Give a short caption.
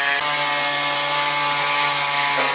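An electric drill boring a large hole through a wooden disc with a flat-bottomed Forstner-type bit: a steady motor whine whose pitch wavers while the bit bites.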